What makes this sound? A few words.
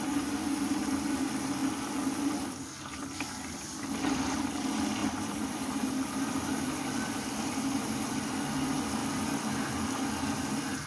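fish washing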